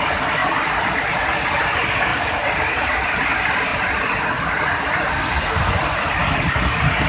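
Steady rushing roar of a large waterfall and a swollen, muddy floodwater stream. Irregular low rumbles come in near the end.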